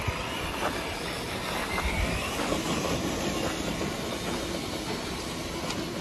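Electric motor and gearbox of a Traxxas TRX-4 Defender RC crawler whining as it drives over dirt and gravel. The pitch rises briefly about one and a half seconds in.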